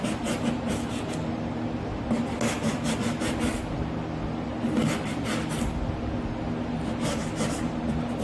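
Utility knife blade sawing back and forth through foam board to cut a slot, in four bouts of quick strokes, over a steady fan hum.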